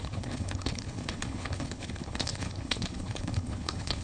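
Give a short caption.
Fireplace fire crackling: irregular sharp pops and snaps, scattered throughout, over a steady low rumble.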